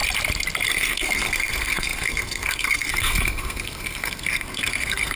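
Thin stream of water from a metal spout trickling into a wooden trough and over a hand, with scattered drops ticking against the GoPro's waterproof housing.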